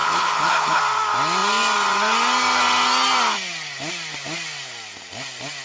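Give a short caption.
Chainsaw engine revving up and down again and again, its pitch climbing and falling with each blip of the throttle.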